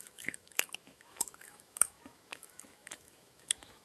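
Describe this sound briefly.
Black slate pencils being bitten and chewed close to a clip-on microphone: irregular sharp cracks and gritty crunching, with several louder bites spread through.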